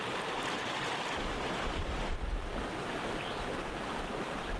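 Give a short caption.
Steady rush of a rocky stream running over stones and boulders.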